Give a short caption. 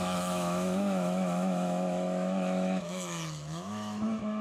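Rally car engines at full stage pace: a Peugeot 206 rally car comes up and revs up and down repeatedly as it brakes, shifts gear and accelerates out of a hairpin, with some tyre squeal.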